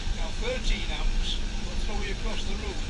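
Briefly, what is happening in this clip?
Diesel locomotive engine running, heard from inside its cab, with a steady low rumble.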